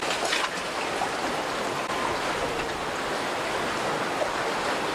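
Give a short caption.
Rough inlet water and breaking waves, a steady loud rushing wash, with a few faint sharp clicks scattered through it.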